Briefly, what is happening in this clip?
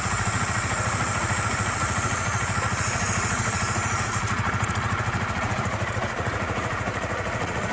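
Motorcycle engine idling in gear on its stand, driving the rear wheel and chain, with bursts of hiss from an aerosol chain lube sprayed onto the moving chain.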